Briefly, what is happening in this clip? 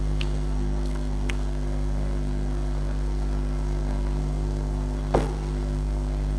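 Steady low hum throughout, with scattered small clicks and smacks of eating by hand close to the microphone: fingers on a paper plate, chewing and sipping.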